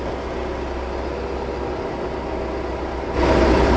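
Street sweeper's engine idling with a steady low hum. About three and a half seconds in, it grows louder and a hiss joins it.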